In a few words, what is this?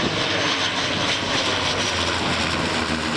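propeller aircraft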